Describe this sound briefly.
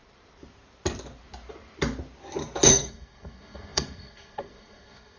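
Scattered metal clicks and knocks as a lawn mower clutch housing and bearings are set between the steel jaws of a bench vise.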